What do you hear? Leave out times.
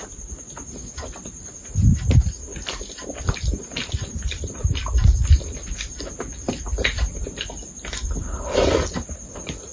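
Close-miked eating by hand: fingers squishing rice into curry sauce, with wet chewing and mouth smacks. It is a string of small sticky clicks with a few louder smacks.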